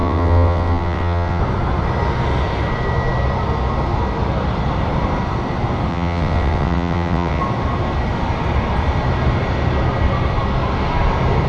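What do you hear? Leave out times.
Airbus A320's twin IAE V2500 jet engines on final approach and landing: a steady low rumbling roar with a thin high whine over it.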